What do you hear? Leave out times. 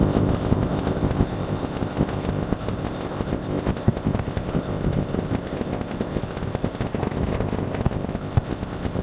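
Boeing Stearman biplane's radial engine and propeller running steadily in flight, heard from the open cockpit mixed with rushing wind.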